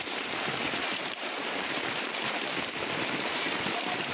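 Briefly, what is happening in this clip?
Heavy rain falling steadily, hissing on the ground and pouring off the edge of a roof.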